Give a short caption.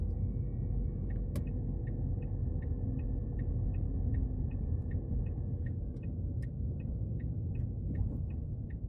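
Car engine and road rumble heard from inside the cabin while driving.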